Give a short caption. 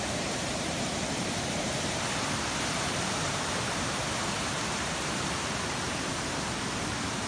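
Rushing mountain water.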